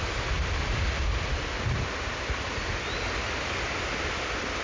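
Steady rush of a mountain stream's flowing water, with low wind rumble on the microphone in the first two seconds.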